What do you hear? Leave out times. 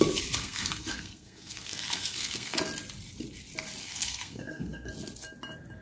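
Hands working sliced raw onion in a china bowl: irregular rustling of the onion pieces with a few light knocks against the bowl.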